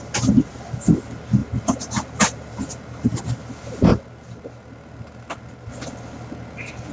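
A cardboard helmet box being handled and opened by hand: scattered rustles, scrapes and light taps, with one sharp knock about halfway through.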